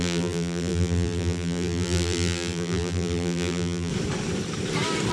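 Canister camping gas stove burning under a pot with a steady low roar, with a few faint clicks of a knife cutting mushrooms.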